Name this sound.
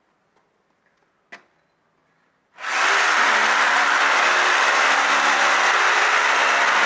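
electric motor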